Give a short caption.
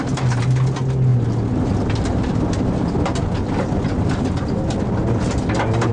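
Rally car's engine heard from inside the cabin at speed on a gravel stage, its pitch stepping up and down with gear changes.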